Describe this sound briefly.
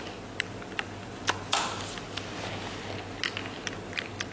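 Hard plastic ClicBot robot modules being handled and snapped together.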